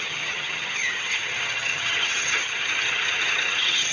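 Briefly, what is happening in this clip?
Heavy LPG tanker trucks with their engines running.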